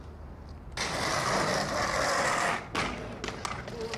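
Aggressive inline skates grinding for about two seconds in a loud, steady scrape, then landing with a few sharp clacks and rolling away on pavement.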